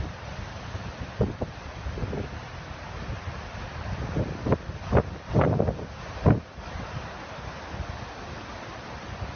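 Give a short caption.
Ocean surf breaking and washing up a sandy beach, a steady rushing wash.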